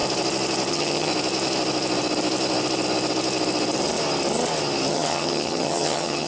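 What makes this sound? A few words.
brush cutter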